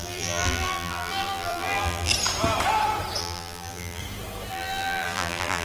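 Live basketball court sound in a large gym: a basketball dribbled on the hardwood floor, with players calling out faintly in the background.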